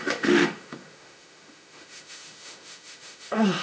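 Soft rubbing and handling sounds of handmade soap being wiped with a paper towel, with a short vocal sound about half a second in and a spoken 'oh' near the end.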